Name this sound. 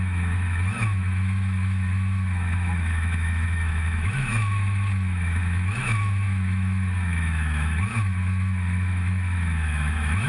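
motorcycle engine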